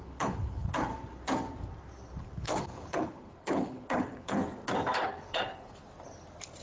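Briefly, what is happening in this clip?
Hammer driving nails into timber cladding boards.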